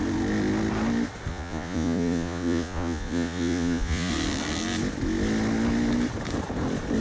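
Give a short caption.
KTM 300 two-stroke dirt bike engine heard from on the bike, its pitch rising and falling as the throttle is worked over rough trail, with knocks and rattles from the bike over the ground.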